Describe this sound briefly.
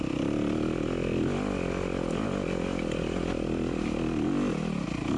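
Single-cylinder enduro dirt bike engine running hard on a trail ride, its note rising and falling with the throttle and dropping briefly several times.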